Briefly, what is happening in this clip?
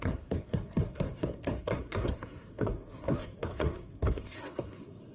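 Risen yeasted banana batter being stirred with a spoon in a plastic tub.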